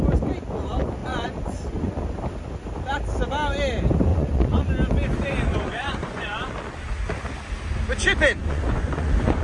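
Steady wind rush and road rumble inside a classic BMW at motorway speed, with wind buffeting through the open driver's window. A man's voice breaks in briefly a few times over the noise.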